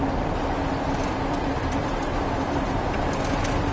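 Steady road and engine noise inside a moving Ford's cabin at road speed: an even low hum with a faint steady tone.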